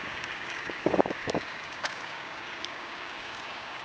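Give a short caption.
Bicycle riding on a concrete road.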